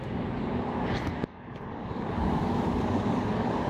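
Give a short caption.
Street traffic: a steady roadway hum of cars running and passing.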